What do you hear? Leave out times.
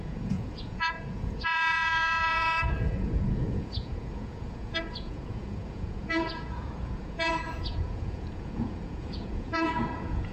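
Philippine National Railways train sounding its horn repeatedly as it approaches.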